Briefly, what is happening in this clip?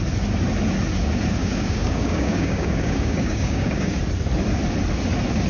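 Diesel-hauled express passenger train approaching at speed, its low rumble building.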